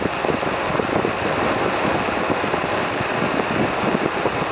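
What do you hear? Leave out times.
Suzuki Burgman 650 scooter's parallel-twin engine pulling away, its pitch climbing steadily as it accelerates.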